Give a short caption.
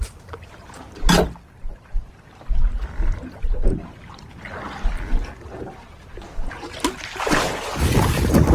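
Water splashing at the side of a small boat where a hooked blue shark is held alongside, with wind buffeting the microphone in short gusts.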